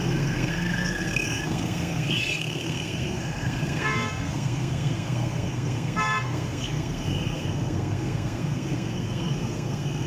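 Busy street traffic: a steady din of engines and road noise with vehicle horns tooting now and then, including two quick strings of rapid beeps about four and six and a half seconds in.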